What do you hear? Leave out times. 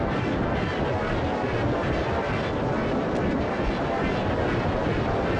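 Heavily distorted, layered remix audio making a dense, steady wall of noise with no clear tune, much like a droning engine.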